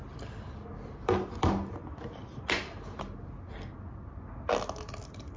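A few sharp clicks and knocks as a plastic ketchup squeeze bottle is handled, then a short squirt as it is squeezed, about three-quarters of the way through.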